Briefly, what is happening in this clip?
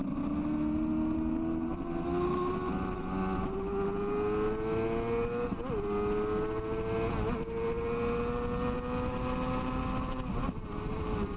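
Sport motorcycle engine running hard on a racetrack, heard from a camera mounted on the bike over wind noise.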